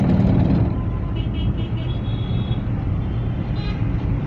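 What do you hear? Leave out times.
Engine and road noise heard from inside a car in city traffic.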